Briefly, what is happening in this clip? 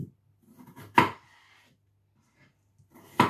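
Kitchen knife cutting raw peeled potatoes on a wooden chopping board. The blade knocks down on the board in separate, unevenly spaced strokes, about eight of them, some in quick pairs.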